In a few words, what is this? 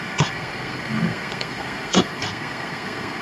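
computer mouse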